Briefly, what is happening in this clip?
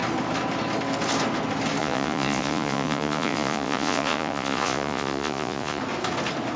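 Bus engine running steadily under way, heard from inside the cabin, with a hum whose pitch shifts slightly and short rattles from the interior.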